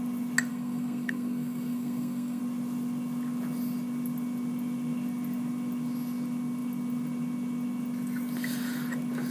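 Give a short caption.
Steady electric motor hum from a machine left running.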